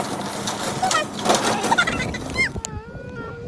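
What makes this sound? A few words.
shopping cart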